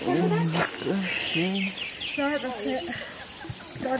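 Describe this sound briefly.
People's voices calling out and exclaiming in short bursts.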